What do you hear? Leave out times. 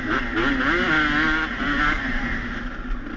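Two-stroke dirt bike engine under hard riding, its pitch rising and falling as the throttle is opened and backed off through the gears.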